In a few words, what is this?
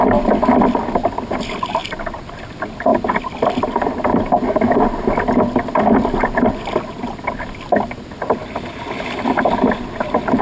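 water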